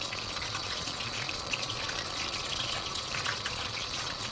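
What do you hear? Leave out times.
Lumpia-wrapped shrimp rolls shallow-frying in hot cooking oil over low heat: a steady sizzle with fine, continuous crackling.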